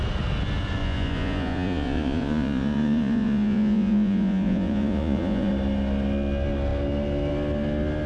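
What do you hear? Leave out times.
Yamaha YZF-R1's crossplane inline-four heard onboard at race pace.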